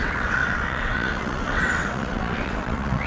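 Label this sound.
bird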